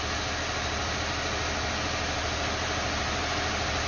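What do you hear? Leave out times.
International MaxxForce 13 inline-six diesel running steadily at a raised idle of about 1,600 RPM during a parked, forced DPF regeneration, with a steady hiss over the low engine rumble.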